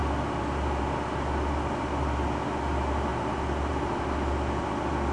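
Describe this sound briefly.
Chevalier CG-1440A universal cylindrical grinder running its automatic plunge-grinding cycle on fine feed, its 16-inch grinding wheel spinning at speed.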